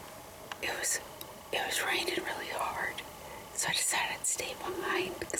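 A woman whispering, with a short sharp click right at the start.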